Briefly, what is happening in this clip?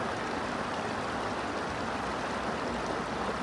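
A river flowing: a steady, even rush of water.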